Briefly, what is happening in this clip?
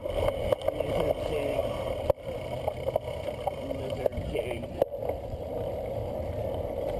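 Riding noise picked up by a handlebar-mounted camera on a cyclocross bike rolling over grass in a pack: a steady rushing of wind and tyres with scattered rattles and clicks from the bike, and voices shouting over it.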